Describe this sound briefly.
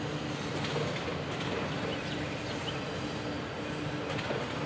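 Double-stack container train cars rolling past at a steady pace, a continuous rumble of wheels on rail.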